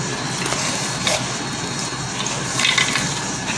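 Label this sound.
popcorn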